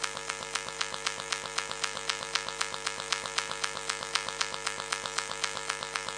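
Steady electrical hum and buzz with a fast, even clicking, several ticks a second, in the church sound system's feed: a fault in the recorded sound.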